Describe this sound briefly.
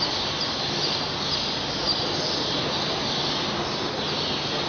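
Steady background noise with small birds chirping over and over, high-pitched, and a faint low hum beneath.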